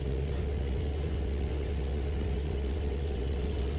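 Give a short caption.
Truck-mounted borewell drilling rig running at a steady drone, its engine and high-pressure air compressor driving the drill, while compressed air blows muddy water and rock cuttings out of the bore top with a splashing hiss.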